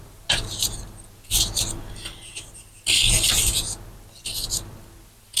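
Pages of a scrapbook paper booklet being flipped one by one: faint papery rustles, about five page turns roughly a second apart.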